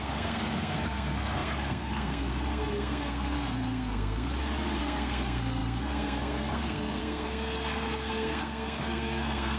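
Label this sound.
skid steer loader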